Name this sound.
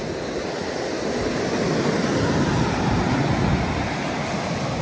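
wind and surf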